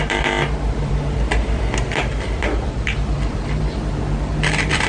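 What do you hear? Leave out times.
Small clicks and taps of a white audio cable being handled and its plug pushed into a socket on a TV's circuit board.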